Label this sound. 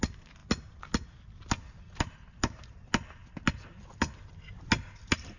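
hammer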